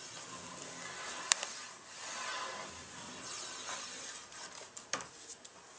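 Handling of a ski-waxing iron and wax block on a ski: soft rubbing and scraping, with a sharp click about one and a half seconds in and a knock about five seconds in.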